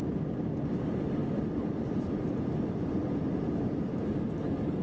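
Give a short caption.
Steady jet engine and airflow noise inside the cabin of an Airbus A320-200 climbing after takeoff, an even, deep rush with no change in level.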